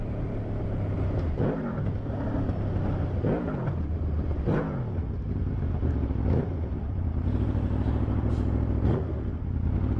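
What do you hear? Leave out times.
2014 Aprilia RSV4's V4 engine through a full aftermarket exhaust, being ridden hard: the revs climb and fall repeatedly as it pulls and backs off.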